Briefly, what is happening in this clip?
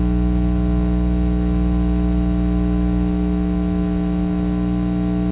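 A loud, steady buzzing drone made of several fixed tones, unchanging throughout.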